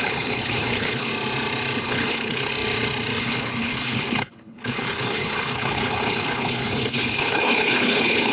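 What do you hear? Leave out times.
Bowl gouge cutting into a spinning apple wood blank on a wood lathe: a steady, rough shearing noise as shavings peel off.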